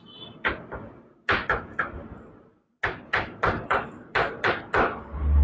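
Chalk on a blackboard while words are written: a run of sharp taps and short scrapes in irregular clusters, with brief pauses between letters.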